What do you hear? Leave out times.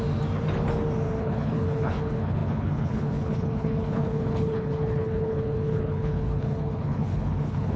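Hitachi ZX210 amphibious excavator's diesel engine running steadily.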